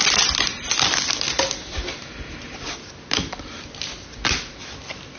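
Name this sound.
card pack wrapper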